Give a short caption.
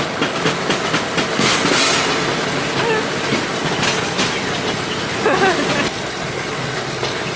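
Pedal rail bike rolling along steel railway track.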